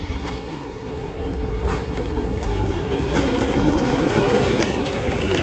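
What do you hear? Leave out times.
A diesel locomotive hauling passenger coaches passes close by.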